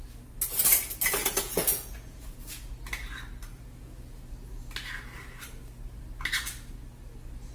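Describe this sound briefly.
A spoon clinking and scraping against a measuring cup and a frying pan as butter is scooped into the pan, in scattered bursts of clatter.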